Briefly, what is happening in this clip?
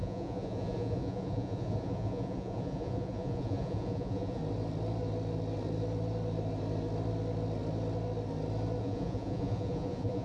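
Small excavator's diesel engine running steadily at a constant speed, heard from the operator's seat.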